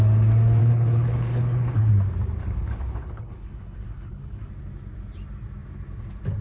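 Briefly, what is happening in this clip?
1947 Chrysler Town & Country's 323 cubic-inch L-head straight-eight engine heard from inside the car while driving.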